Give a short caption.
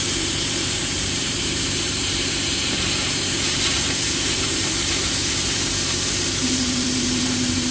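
A CO2 laser cutter running while it cuts thick plywood: a steady hiss from its fans and air flow.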